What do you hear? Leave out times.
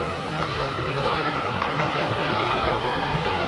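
Freight train hauled by an Adtranz locomotive crossing a steel trestle viaduct: the wagons rumble steadily with a running clatter of wheels over rail joints.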